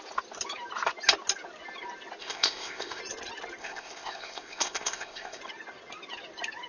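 Hot oil in a wok crackling and popping irregularly around a squash fritter as it shallow-fries. Near the end a steadier hiss sets in as fresh batter goes into the oil.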